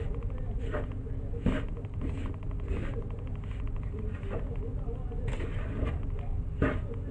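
Metal spoon stirring a dry mix of glutinous rice flour, grated coconut and sugar in a bowl: soft scraping, with a handful of sharp knocks of the spoon against the bowl at irregular moments.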